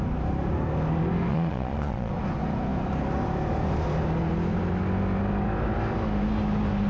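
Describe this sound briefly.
Vehicle horn honking.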